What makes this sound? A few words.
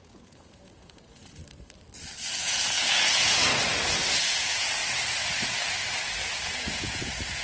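sizzling griddle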